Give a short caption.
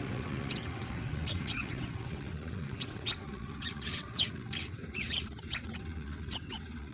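Caged crimson sunbird singing: quick runs of high, thin chirps and twitters, repeated with short pauses.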